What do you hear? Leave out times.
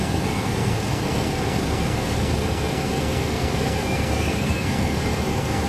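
Cabin sound of a 2012 Gillig Advantage Low Floor 30-foot transit bus under way: engine running steadily with road noise.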